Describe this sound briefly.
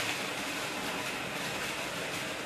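Optimum 9900 high-speed blender running, blending ice and blueberries into a smoothie.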